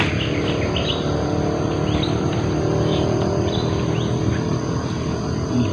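Rural outdoor ambience: a steady high insect buzz, typical of crickets, with short bird chirps scattered through and a single click just after the start.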